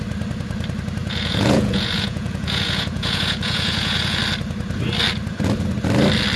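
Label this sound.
ATV engine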